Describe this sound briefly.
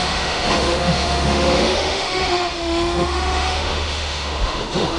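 Electric RC helicopter in flight.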